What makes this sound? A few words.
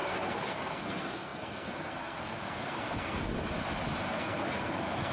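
train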